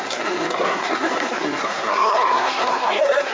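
Footsteps of a large pack of runners going by on a wet road, mixed with spectators' voices and chatter; a single drawn-out call is heard a little past halfway.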